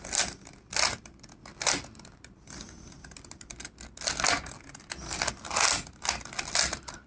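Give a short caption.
A 3x3 Rubik's cube being turned by hand: each layer turn makes a short plastic click and rasp.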